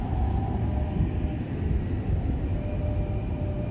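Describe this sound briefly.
Trams running on street track. First a modern low-floor AnsaldoBreda Sirio (M32) tram pulls away.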